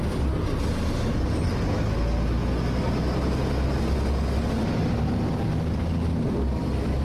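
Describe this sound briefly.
Volvo B7LA articulated bus heard from inside while driving: a steady diesel engine and driveline rumble.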